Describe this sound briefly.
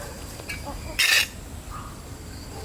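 A metal hand trowel scooping potting soil and tipping it into a plastic pot.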